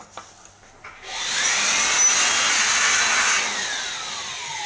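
Electric air blower switched on about a second in, running loudly with a high whine, then let go so its motor winds down in a slowly falling pitch. It is blowing old toner out of a laser toner cartridge's hopper. A few light plastic clicks from handling the cartridge come before it.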